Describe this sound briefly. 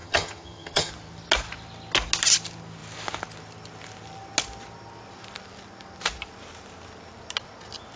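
Gränsfors Bruk small forest axe chopping into a dead standing tree.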